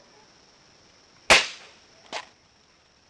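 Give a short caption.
Crosman F4 Nitro .177 gas-piston air rifle firing a pellet.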